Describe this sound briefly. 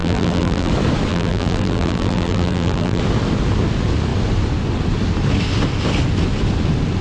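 Wind rushing steadily over the microphone of a Honda CBR1100XX Blackbird motorcycle at cruising speed.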